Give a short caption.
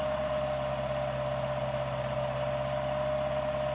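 Toyota AW11 MR2's four-cylinder engine idling steadily through a TRD header and R6 titanium muffler.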